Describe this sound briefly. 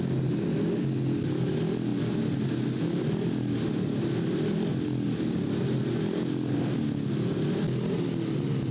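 Speedway motorcycles' single-cylinder engines running, a loud, steady din with no break.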